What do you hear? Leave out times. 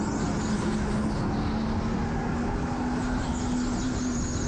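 Go-kart motor running at speed through a lap.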